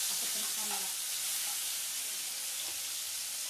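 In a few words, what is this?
frying pan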